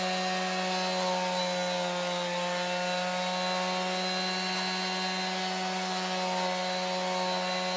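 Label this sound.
sander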